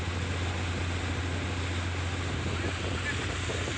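Small fishing boat's engine running at a steady low drone while under way.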